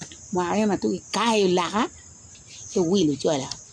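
A woman speaking in two short stretches, over a steady high-pitched insect chorus that carries on through the pauses.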